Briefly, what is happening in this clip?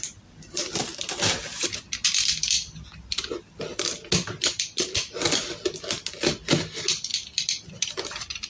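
Utility knife slitting the packing tape on a corrugated cardboard shipping box: irregular scrapes and clicks of the blade and box.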